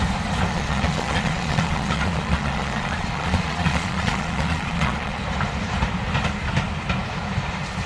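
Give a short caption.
Steam locomotive with an LMS tender hauling a train of coaches past.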